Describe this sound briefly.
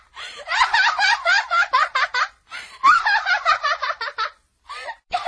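High-pitched, rapid giggling laughter, in about six long fits broken by short pauses.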